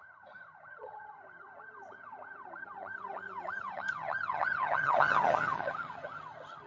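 Emergency vehicle siren in a fast yelp, about three or four rising-and-falling sweeps a second, swelling louder to a peak about five seconds in and then fading away.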